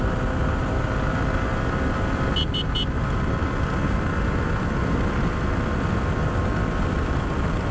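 Yamaha R15 V4's single-cylinder engine running steadily at highway speed, under heavy wind rush over the microphone. A short triple high-pitched beep sounds about two and a half seconds in.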